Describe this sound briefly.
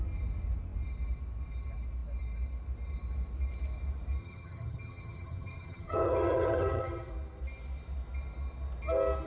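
Air horn of an NS EMD GP60 diesel locomotive, leading an approaching freight train, sounding a multi-note chord in separate blasts.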